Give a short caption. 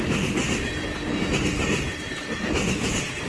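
Railroad tank cars of a freight train rolling past close by.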